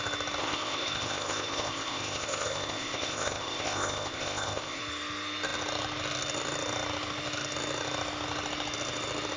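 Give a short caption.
Electric hand mixer running steadily, its beaters whipping egg whites in a glass bowl into a foamy meringue.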